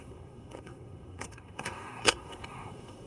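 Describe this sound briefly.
Nerf Rival Curve Shot Flex blaster handled and primed between shots: faint plastic clicks and rattles.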